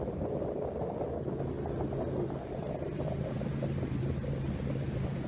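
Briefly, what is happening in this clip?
Regal 2500 powerboat's engine running steadily at cruising speed, with wind buffeting the microphone and water rushing past the hull.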